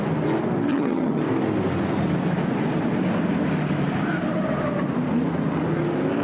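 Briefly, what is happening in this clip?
A pack of Stadium Super Trucks' race engines revving as they run together on a street circuit, the pitch rising and dropping with each gear change and throttle lift.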